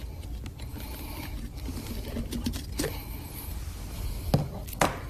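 A few light clicks and knocks as the plastic lid of a countertop blender is worked loose and lifted off the glass jug, the sharpest knocks about four and a half seconds in.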